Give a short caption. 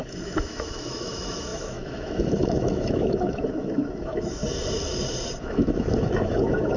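Muffled underwater rumble heard through a camera's waterproof housing.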